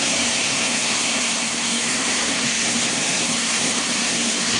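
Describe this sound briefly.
Stone-cutting saw running in a stone workshop, a steady hum under a constant hiss.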